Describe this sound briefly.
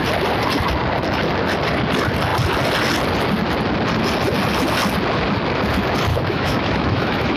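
Steady wind rushing over the microphone of a vehicle moving at road speed, an even rush with no clear engine note.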